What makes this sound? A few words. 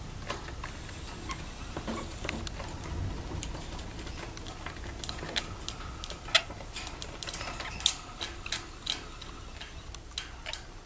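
budgie beak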